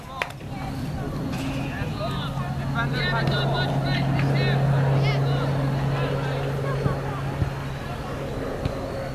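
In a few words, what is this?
engine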